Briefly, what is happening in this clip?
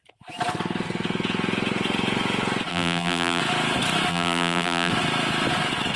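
A few scattered knocks and clatters of plastic harvest crates being handled.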